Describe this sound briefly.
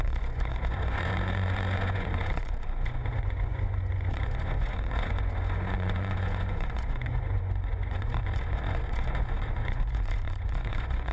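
Arctic Cat Wildcat side-by-side's engine running hard, heard from its open cockpit.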